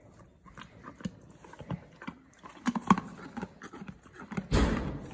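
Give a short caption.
Horse chewing a hard iced cookie treat: irregular loud crunches and smaller cracks as its teeth break it up.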